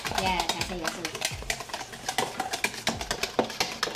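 Wire balloon whisk beating cream in a bowl: a rapid, uneven run of clicks as the wires knock against the bowl.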